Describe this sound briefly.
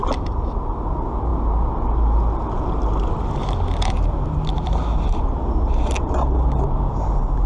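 Magnet-fishing rope being hauled in by hand and dragged over a concrete canal edge: scattered scrapes, rustles and crackles, with a steady low rumble underneath.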